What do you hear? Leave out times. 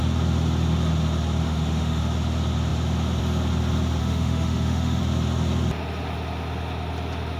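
Al-Ghazi tractor's diesel engine running under steady load, driving a thresher that is threshing mustard: a continuous loud droning hum of engine and machine. Its tone and loudness jump abruptly a few times.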